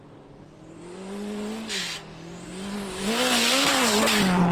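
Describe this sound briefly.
Turbocharged four-cylinder rally car on a snow track, coming closer and passing, its engine revving up and down as the throttle is worked through the slide.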